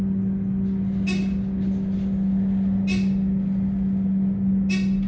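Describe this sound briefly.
Dover traction elevator car travelling down its hoistway.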